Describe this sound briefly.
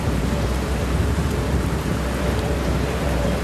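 Thunderstorm ambience: steady rain hissing over a continuous low rumble of thunder.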